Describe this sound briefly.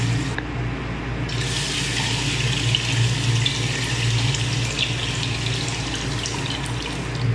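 Water poured from an electric kettle into an aluminium pressure cooker onto dry mung beans, splashing in three long pours over a steady low hum.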